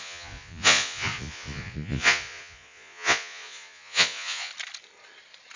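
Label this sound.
impacts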